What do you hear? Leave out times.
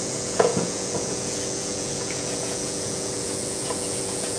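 Buckwheat soba dough pressed and kneaded by hand in a lacquered kneading bowl.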